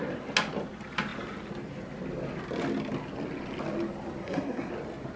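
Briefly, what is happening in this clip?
Marbles rolling along the poster-board track of a balsa-wood model roller coaster: a continuous rolling rumble with a few sharp clicks as marbles knock against the track or each other.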